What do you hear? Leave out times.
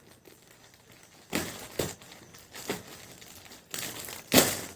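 A plastic courier mailer bag and clear plastic wrapping crinkling and rustling as they are handled and torn open.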